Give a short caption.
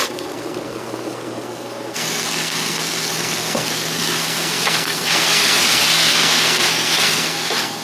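Food sizzling on a hot teppan griddle as okonomiyaki and yakisoba noodles with cabbage fry.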